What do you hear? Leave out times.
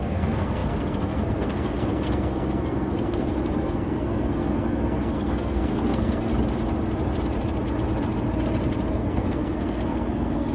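Engine of a large truck or bus heard from inside the cab while driving, a steady drone with frequent small rattles and clicks.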